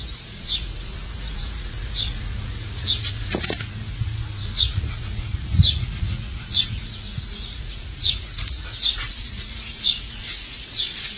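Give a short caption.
Small birds chirping.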